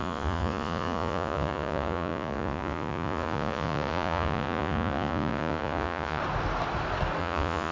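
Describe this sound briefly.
Lionel O-gauge model train running on three-rail track, heard from on board.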